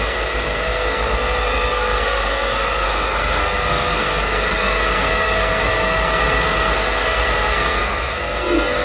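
Sabroe ammonia screw compressors and their electric drive motors running: a steady machine drone with several steady whining tones over a deep hum.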